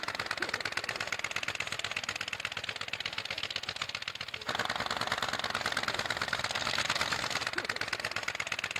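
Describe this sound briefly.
Blériot XI monoplane's engine running at full power as the aircraft flies low, a fast even beat of exhaust pops.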